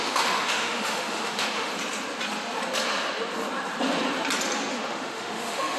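Ice hockey game sounds in a rink: several sharp clacks of sticks and puck over a steady wash of arena noise and distant voices.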